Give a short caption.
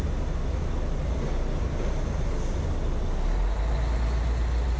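Heavy truck's diesel engine idling with a deep, steady rumble, the engine note growing stronger as the truck moves off.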